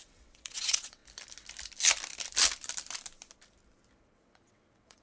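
Foil wrapper of a trading-card pack being torn open and crinkled: a short burst of tearing about a second in, then a longer stretch of crinkling.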